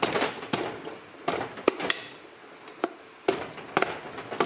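A pry bar levering at the engine side cover of a 1975 Honda MR50, with a string of irregular sharp clicks and knocks as the tight cover starts to shift off its dowel pins.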